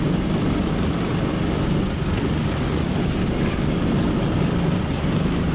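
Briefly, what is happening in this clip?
A boat's engine running with a steady low hum, under a constant wash of wind and water noise.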